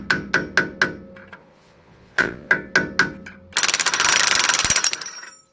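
Hammer tapping metal to bend back the locking tabs of the Hilux front hub's nut retaining plate: two quick runs of about five ringing metallic strikes. A loud rasping noise of about a second and a half follows.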